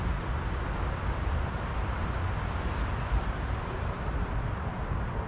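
Steady wind: a fluttering low rumble of wind on the microphone under a broad hiss of wind through trees, with a few faint, short high bird chirps.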